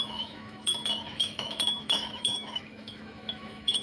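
Ceramic tableware clinking: a run of sharp, irregular clinks with a short ring, about seven or eight of them, as the bowl and plate are handled while eating.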